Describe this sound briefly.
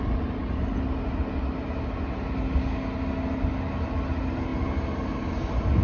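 A diesel train's engine running steadily, a constant hum over a low rumble.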